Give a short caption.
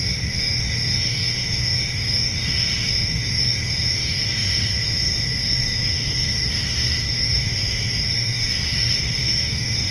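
Steady chorus of crickets chirping, a continuous high trilling that holds at an even level.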